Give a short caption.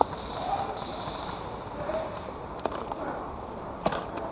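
Rustling of leaves and undergrowth brushing past as someone moves low through an overgrown trench.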